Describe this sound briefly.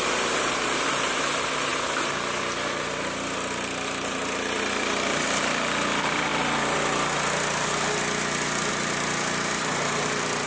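Husqvarna two-stage snowblower's single-cylinder engine running steadily while clearing snow.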